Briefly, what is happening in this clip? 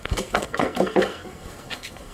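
Metal clinking and knocking as the aluminium lower unit of a Suzuki DT 9.9 two-stroke outboard is pushed up against the midsection and worked into place, its driveshaft and water tube being lined up. The sound is a series of irregular sharp clicks and taps.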